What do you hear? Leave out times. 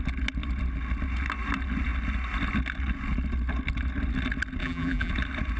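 Mountain bike riding down a rough forest dirt trail, heard through the bike-mounted camera's microphone: a steady rumble of wind and tyres on the ground, with many small rattles and knocks from the bumps.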